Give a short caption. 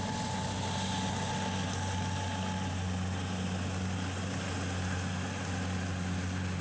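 Engine of a tracked rice-hauling carrier running steadily as it crawls across the field, loaded with about 110 sacks of rice; an even, unbroken low drone.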